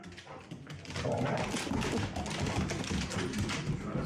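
Golden retrievers playing rough: from about a second in, rapid scuffling and claws clicking on a hardwood floor, with brief dog whines.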